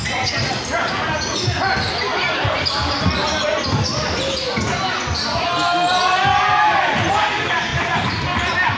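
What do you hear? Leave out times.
A basketball bouncing on a gym court during play, under steady overlapping chatter and calls from spectators and players in a large, reverberant hall.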